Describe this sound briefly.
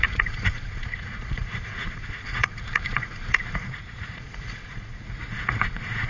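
Skis running through deep powder snow: a soft swishing hiss that swells on several turns, with a handful of sharp knocks and clicks scattered through.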